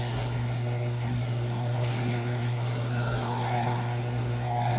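A steady low hum fills an indoor roller hockey rink. A hockey stick cracks against the puck right at the start, and faint scrapes and clatter of play sound over the hum.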